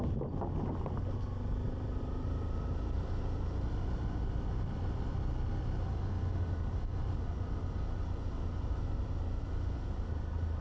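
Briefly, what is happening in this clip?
Dual-sport motorcycle engine running steadily while ridden along a dirt track.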